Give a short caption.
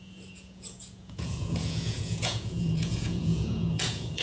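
Paper and card handled and rubbed close to the microphone.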